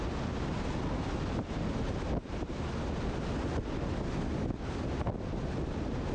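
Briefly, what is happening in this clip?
Steady rush of wind over the microphone of a camera on a moving truck, with low road rumble beneath and brief dips where the wind buffets it.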